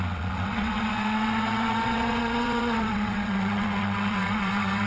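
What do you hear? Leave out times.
TKM Extreme racing kart's two-stroke engine running at race speed, heard from the kart itself.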